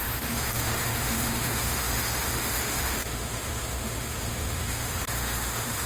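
Tomato sauce sizzling and bubbling in a nonstick frying pan, a steady hiss that drops a little about three seconds in.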